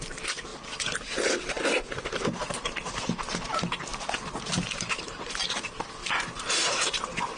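Close-miked wet, sticky tearing of braised poultry in sauce pulled apart with gloved hands, mixed with chewing and lip smacks. It is a quick, irregular run of short clicks and squelches.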